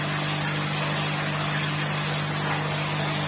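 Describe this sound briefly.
Steady electric hum of running aquarium equipment (filter and air pump), a few low even tones with a light hiss over them, unchanging throughout.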